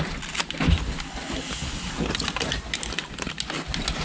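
Crinkling and rustling of a small vitamin packet being handled, with scattered small clicks, and a low thump near the end.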